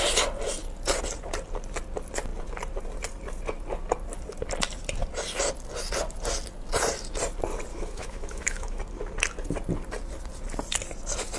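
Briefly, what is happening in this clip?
Close-miked eating sounds: a person biting, tearing and chewing saucy braised meat off the bone.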